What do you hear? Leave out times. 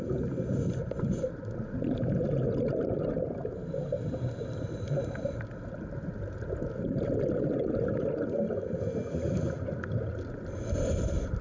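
Muffled underwater sound through a camera housing.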